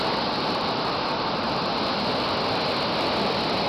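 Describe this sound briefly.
Flooded, muddy river rushing fast past a stone bank, its churning whitewater making a loud, steady rushing noise.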